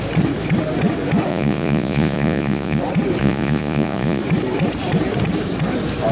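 Small scale-model stationary gas engine running steadily, with an even beat of about four strokes a second, over steady background noise.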